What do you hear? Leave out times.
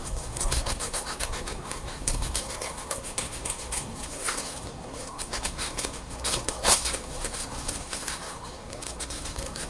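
Scissors cutting a scalloped edge into a strip of micro-corrugated paper, with irregular snips of the blades as the paper is handled.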